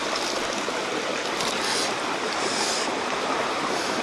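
Steady rush of running stream water, with a couple of faint light clicks.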